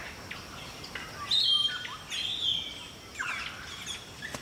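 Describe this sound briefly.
Wild birds chirping and calling: a quick series of short chirps.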